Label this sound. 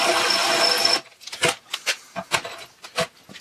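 drill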